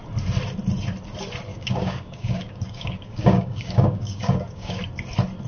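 Hands swishing and rubbing a pile of small mola fish in a basin of water as they are washed: irregular splashing and sloshing, with a louder splash near the end.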